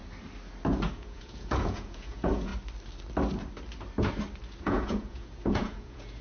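Footsteps going down open wooden basement stairs: a steady series of about eight knocks on the wooden treads, one a little under every second, starting about half a second in.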